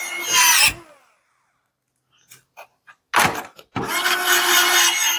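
Cordless screwdriver running as it drives Phillips wood screws into an MDF panel. One run ends about half a second in with a louder surge as the screw seats. After a short pause, a brief burst starts a second run that carries on to the end.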